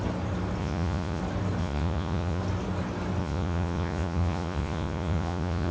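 Aquarium filter running: a steady trickle of water over a low electrical hum.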